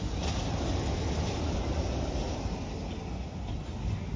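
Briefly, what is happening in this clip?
Diesel train running into a station, its engine rumbling with rail noise and growing louder as it comes closer.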